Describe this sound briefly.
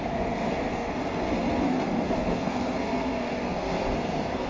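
A JR Freight EF210-300 electric locomotive passing through the station.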